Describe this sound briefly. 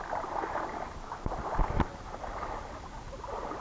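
Shallow river water lapping and gurgling right at the microphone, with small bubbly plinks.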